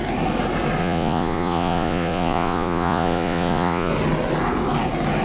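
Handheld torch flame burning with a steady rushing hiss, gently wavering as it is played over the surface of a freshly poured wet acrylic painting.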